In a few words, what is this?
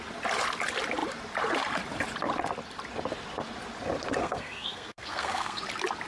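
water splashing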